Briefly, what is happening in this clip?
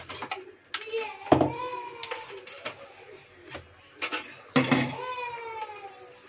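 Indistinct high-pitched voice sounds, rising and falling in pitch, come and go throughout, among short sharp clicks and scrapes of a steel spoon against a steel mixer-grinder jar as thick coconut chutney is scooped out into a bowl.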